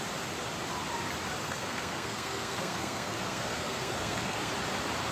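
A steady, even hiss with no distinct events in it.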